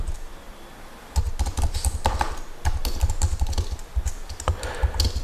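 Typing on a computer keyboard: quick, irregular keystrokes, sparse for the first second or so, then a dense run from about one and a half seconds in.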